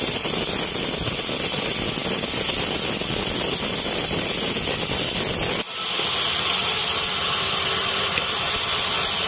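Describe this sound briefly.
Band sawmill blade sawing lengthwise through a teak block to rip thin boards: a steady, loud, high hiss of the blade cutting wood over the running machine.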